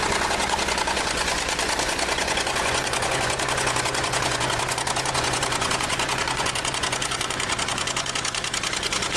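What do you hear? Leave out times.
Old crawler bulldozer's diesel engine running steadily and hard as it pushes snow.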